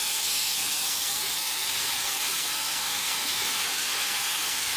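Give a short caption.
Frozen peppers, onions and kale sizzling in a very hot cast-iron skillet: a steady hiss as their water hits the hot pan and turns to steam.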